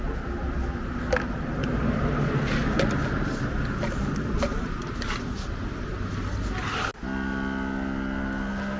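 Car-washing sounds: a steady hiss with scattered clicks and taps. About seven seconds in it cuts off abruptly and a steady machine hum takes over.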